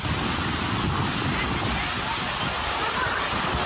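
Heavy rain falling steadily: a constant hiss with a low, uneven rumble underneath.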